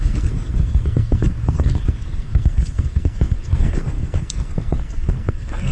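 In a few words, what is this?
thumps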